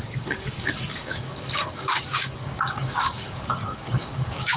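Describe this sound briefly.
Long-tailed macaque chewing a mouthful of ripe mango.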